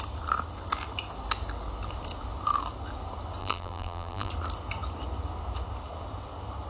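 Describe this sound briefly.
Close-up eating of steamed crab: many sharp, irregular cracks and crunches as the shell and legs are bitten, with chewing and sucking of the meat in between. A steady low hum runs underneath.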